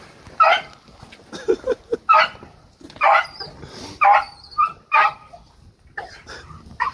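Beagle barking: about six sharp, high-pitched barks roughly a second apart, with quieter short yelps in between.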